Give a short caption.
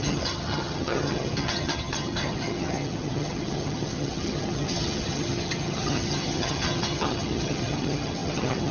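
Steak, chicken and mushrooms sizzling on a hibachi steel flat-top griddle.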